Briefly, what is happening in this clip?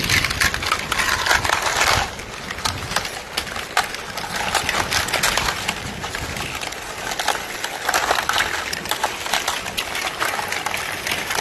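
Lake ice pushing slowly onto a rocky shore, crackling and clinking in many small, irregular sharp ticks.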